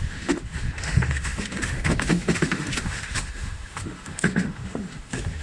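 A fish being landed on a fishing boat: irregular knocks, thuds and splashes as it comes over the side and onto the deck, over a steady low rumble.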